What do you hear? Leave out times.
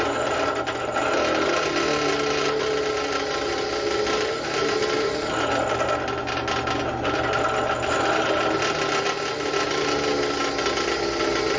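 Benchtop drill press boring into a workpiece.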